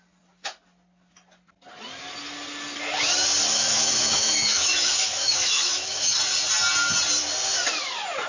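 DeWalt mitre saw starting up about two seconds in and cutting a mitre on a length of architrave, the blade spinning up, running loud through the cut, then winding down near the end.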